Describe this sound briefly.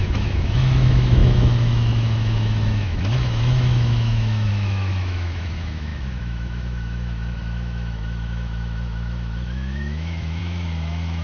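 Turbocharged Suzuki Hayabusa inline-four pulling hard, its note rising.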